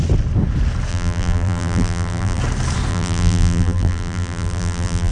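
Wind from a snowstorm buffeting the microphone, over the steady low rumble of idling diesel truck engines.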